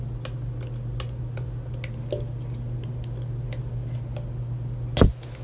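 Light, irregular clicks and taps of long fingernails on a perfume spray bottle's metal pump cap and glass, with one much louder sharp sound about five seconds in.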